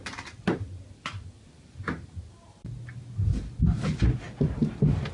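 A few scattered sharp clicks, then a quick run of dull thumps and knocks: a child's body and feet hitting a carpeted floor and a wall as he flails on his back.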